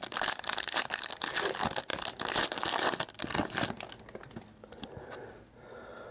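Foil wrapper of a Panini Prizm NASCAR trading-card pack being torn open and crinkled by hand: a dense crackle of sharp crinkles for about four seconds, then fainter handling.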